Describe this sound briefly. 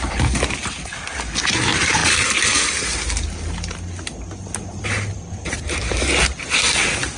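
Soft rustling and scraping, the sound of hand and lizard moving in a monitor lizard's enclosure during feeding.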